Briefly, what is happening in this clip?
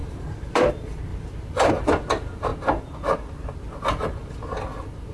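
Scattered knocks and scrapes as a Volkswagen Beetle alternator is handled and pushed into its stand on the engine.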